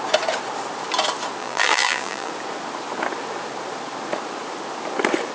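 A few light clicks and knocks from flint-and-steel fire-starting gear being handled, with one sharper clack about two seconds in.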